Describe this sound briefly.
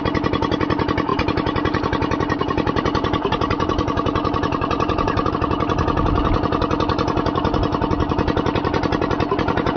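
A small engine running steadily at an unchanging speed, with an even, fast firing beat and no revving.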